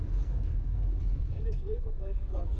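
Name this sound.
motor tricycle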